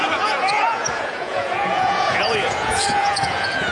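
Basketball being dribbled on a hardwood arena court, with short repeated bounces over the murmur of the arena crowd.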